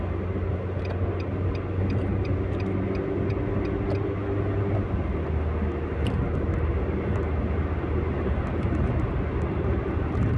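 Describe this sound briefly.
Car engine and road noise heard from inside the cabin while driving.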